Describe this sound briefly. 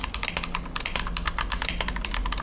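Fast typing on a custom 60% mechanical keyboard with lubed, filmed Everglide Dark Jade linear switches on a brass plate in a Tofu 60 case, capped with PBT OEM blank keycaps: a dense, even stream of keystroke clacks.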